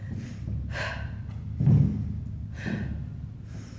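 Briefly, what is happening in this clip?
A woman breathing hard.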